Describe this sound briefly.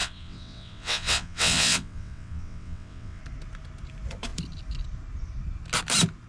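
Cordless Makita drill/driver run in short trigger pulls, driving a bolt into a pre-drilled pilot hole in a jet ski's plastic hull to thread it. There are several brief whirs.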